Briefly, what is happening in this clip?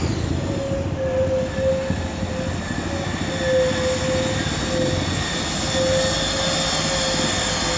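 Large diesel tour bus working up a steep climb and passing close.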